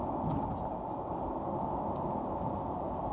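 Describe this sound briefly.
Steady noise of a car being driven: engine and tyre noise on the road.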